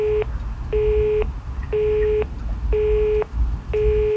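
Telephone busy tone in the Italian cadence: a single steady beep about half a second long, repeated once a second, five times, the sign that the line has gone dead after the call. A low background rumble runs under it and drops out near the end.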